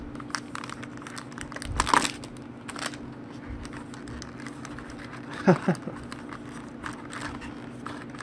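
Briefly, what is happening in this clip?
Foil wrapper of a trading-card pack being handled and torn open.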